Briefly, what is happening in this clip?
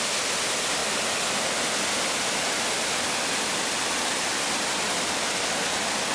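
Mekong River rapids at Tad Somphamit: whitewater rushing through narrow rocky channels, a loud, steady, unbroken roar of water.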